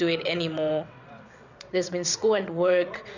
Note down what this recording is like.
A popular DJ with Joy FM in Lusaka, Petronella uses her radio platform and popularity among young listeners to raise awareness for African and Zambian culture in her radio show The Dose and dedicated programmes like Poetic Tuesday.